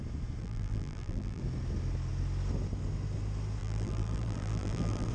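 Touring motorcycle's engine running steadily at road speed, with wind noise on the microphone.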